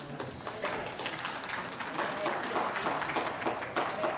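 Spectators applauding with many hands clapping, the clapping growing louder about two seconds in.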